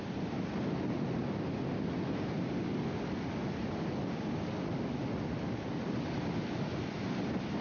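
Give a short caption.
Steady wind buffeting the microphone, with surf washing up the beach underneath.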